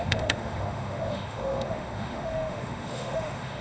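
A bird calling in a run of short notes at one steady pitch, each dipping slightly at its end. Three or four quick, sharp clicks sound just after the start.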